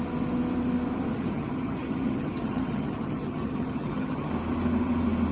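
Hyundai crawler excavator's diesel engine running steadily as the bucket digs into a soil pile and lifts its load, the hum rising a little near the end.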